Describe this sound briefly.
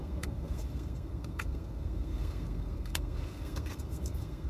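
Steady low rumble inside a car, with light clicks of plastic takeout containers being handled.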